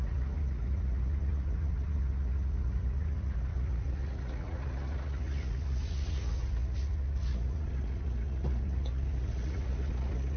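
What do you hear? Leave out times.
Mazda Bongo truck's 2.2-litre R2 four-cylinder diesel engine idling steadily.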